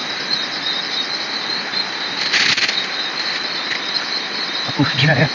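Steady chorus of insects trilling high and fast. A short rustling burst comes about two and a half seconds in.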